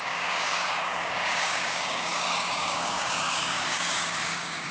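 Light single-engine propeller plane flying low past, a steady engine and propeller drone that swells about a second in and eases slightly near the end.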